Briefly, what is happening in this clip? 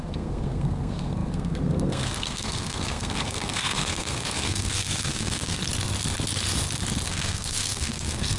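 Wood campfire crackling, with many sharp pops.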